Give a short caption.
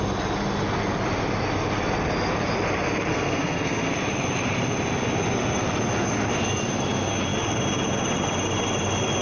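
Fighter jets flying past, their engines making a loud steady roar with a thin high turbine whine.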